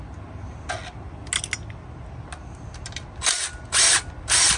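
Cordless impact driver backing out the screws on an outboard's water-pump housing, in several short rattling bursts, the last three close together near the end.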